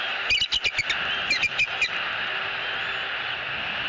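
Bald eagles chirping: two quick runs of short, high piping notes, about half a second and one and a half seconds in, over a steady background hiss.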